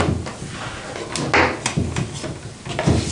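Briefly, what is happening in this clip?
A speaker cable's plug pulled from the Califone 1815K record player's speaker jack.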